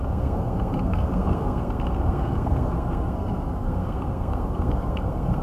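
Steady road and tyre noise heard inside a car cruising at about 50 mph on a highway, with faint, irregular light ticks over it.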